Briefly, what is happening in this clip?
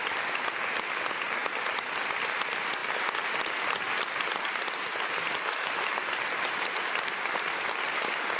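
Large theatre audience applauding: dense, steady clapping that carries on without a break.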